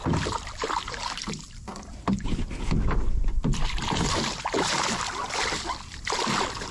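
A hooked snook thrashing and splashing at the water's surface right beside a small boat as it is landed by hand, in irregular splashes with a louder flurry in the middle.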